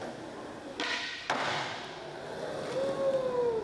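Skateboard popped off a concrete floor and landing about half a second later, two sharp clacks, then its wheels rolling on the concrete.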